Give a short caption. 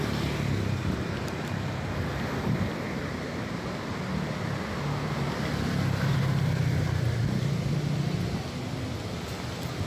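Road traffic on a busy city street: a steady wash of car engines and tyres passing close by.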